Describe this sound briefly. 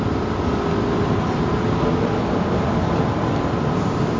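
Workshop machinery running steadily: a loud, even rumble with a few constant hum tones over it.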